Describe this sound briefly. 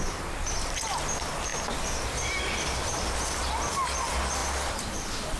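A person eating quail with her hands: soft tearing, biting and chewing sounds with small clicks. Birds chirp in the background as a run of short, high, repeated chirps, over a low steady rumble.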